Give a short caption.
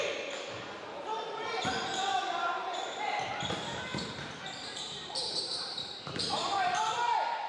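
Basketball game sounds in an echoing gym: players, benches and spectators calling out and talking over one another, with a basketball bouncing on the hardwood floor and scattered sharp knocks.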